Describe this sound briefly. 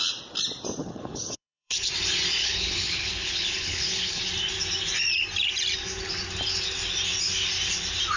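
A group of budgerigars chattering, a dense continuous mix of high chirps, squeaks and short warbled notes.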